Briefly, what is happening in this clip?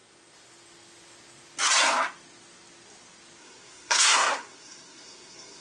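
Prepared foundry molding sand being dumped into a molding flask over the pattern.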